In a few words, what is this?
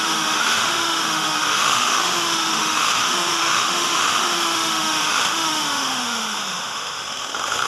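tractor engine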